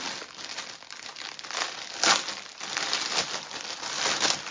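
Thin clear plastic garment bag crinkling and rustling as it is handled and pulled open, with louder crackles about two seconds in and again near the end.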